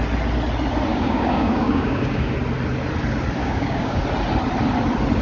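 Steady road traffic, with cars and double-decker buses passing close by and a car going by near the end. Wind buffets the phone's microphone, adding a low rumble.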